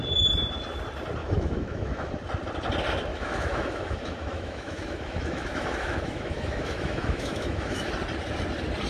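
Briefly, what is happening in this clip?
Freight train of tank wagons rolling past: a steady rumble of wagon wheels on the rails.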